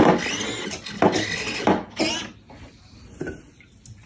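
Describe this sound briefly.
Small 3D-printed remote-control astromech droid moving in a series of short spurts: bursts of grinding, rasping noise from its small drive motors and plastic parts, each starting with a sharp click.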